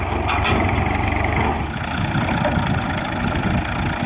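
1978 Fiat 480 tractor's three-cylinder diesel engine running at idle, its steady low note changing about two seconds in. Two short sharp clicks sound about half a second in.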